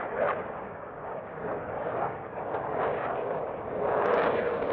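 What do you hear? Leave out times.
Jet noise from a Dassault Rafale C's two Snecma M88 turbofans.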